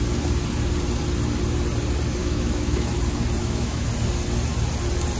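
Steady sizzling hiss over a low hum, from steak, peppers and onions cooking on a cast iron griddle over a lit propane grill.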